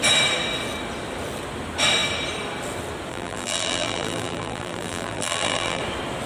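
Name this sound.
wrench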